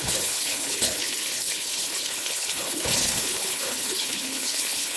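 Chicken drumsticks frying in hot oil in a nonstick pot: a steady sizzle that swells twice as pieces are moved and laid in with a utensil. There is a sharp click about a second in.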